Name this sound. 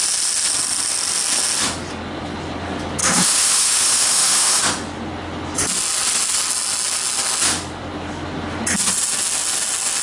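welder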